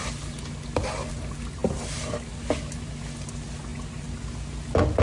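Spatula turning cooked rice in a nonstick pan: soft scraping with a few light taps, then three sharp knocks in quick succession near the end.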